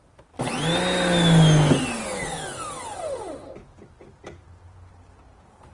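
Wall-mounted electric pressure washer switched on: its motor starts suddenly with a rising whine, runs loud for about a second and a half, then cuts off and spins down in a falling whine over a couple of seconds. A few light clicks follow.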